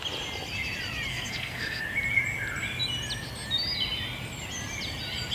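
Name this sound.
birds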